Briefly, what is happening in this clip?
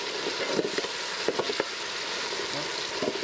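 Fried onion base for pulao sizzling in a metal pot, a little water having just been added, as a metal ladle stirs it with a few scrapes and clinks against the pot.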